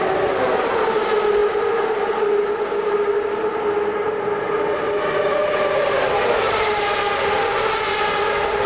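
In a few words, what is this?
race car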